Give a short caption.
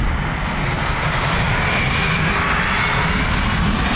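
Jet airliner engines running loud over a steady rumble.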